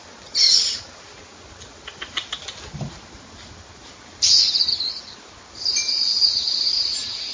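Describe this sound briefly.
Siamese kittens hissing in short bursts.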